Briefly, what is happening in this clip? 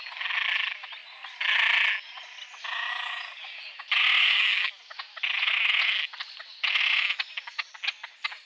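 Great crested grebe calling.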